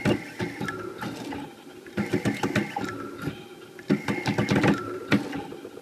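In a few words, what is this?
CNC mill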